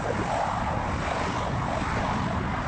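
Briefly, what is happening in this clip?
Steady rush of car traffic passing close by, mixed with wind blowing across the microphone.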